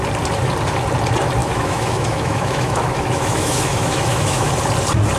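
Crab curry in coconut milk simmering in an open pan, a steady bubbling hiss with faint pops. Two soft low thumps near the end.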